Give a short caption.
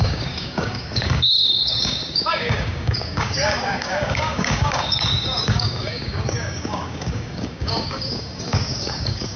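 Indoor basketball game: a ball being dribbled and bounced on a gym floor among running footsteps, with indistinct voices of players and onlookers. Short high squeaks come through a few times.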